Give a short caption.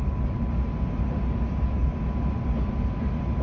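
Cabin of a London Overground Class 710 electric train running at speed: a steady low rumble of wheels on the track, with a constant single tone above it.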